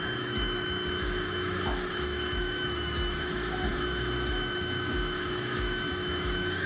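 Xenon HPW410 400-watt electric pressure washer running steadily, a constant hum with a higher whine over it, as its water jet sprays against a scooter's underside.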